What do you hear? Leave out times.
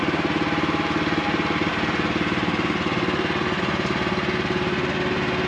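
Gasoline engine of a Woodland Mills portable bandsaw sawmill running steadily.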